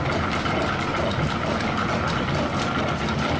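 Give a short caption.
Belt-driven Brown & Sharpe milling machine, powered from a steam-driven line shaft, cutting gear teeth into a blank held on a dividing head. It makes a steady, dense mechanical clatter of belts, pulleys, gearing and cutter.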